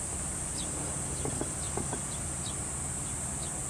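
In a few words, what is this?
insects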